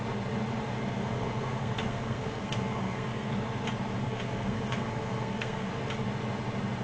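Steady low electrical hum, with a series of about eight light, irregular ticks through the middle. No notes are played.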